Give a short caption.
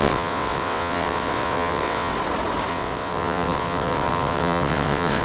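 Steady mechanical drone of a metal lathe and shop machinery with a faint steady whine, broken by a few sharp metallic clinks while the lathe's tool post is set.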